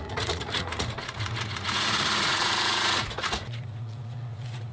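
Industrial leather sewing machine with a roller presser foot stitching a leather boot upper: rapid, dense clattering of the needle mechanism, with a louder rushing noise for just over a second about one and a half seconds in. From about three and a half seconds in only a steady low hum remains.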